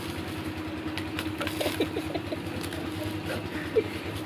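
Clear plastic packaging crinkling and rustling in the hands as a small boxed item is slid out of its bag, over a steady low hum. A short knock about four seconds in.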